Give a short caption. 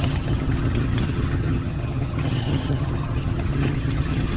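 Motorcycle engine running steadily at low revs as the bike rolls slowly.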